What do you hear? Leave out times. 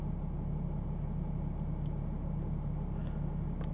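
Mercedes-Benz E320 diesel engine idling steadily, a low, even hum heard from inside the cabin.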